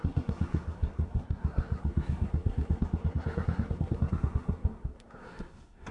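Royal Enfield Classic 500's single-cylinder engine, fitted with an aftermarket exhaust, idling with a loud, even beat of about ten pulses a second. It cuts out abruptly about five seconds in as the engine is switched off.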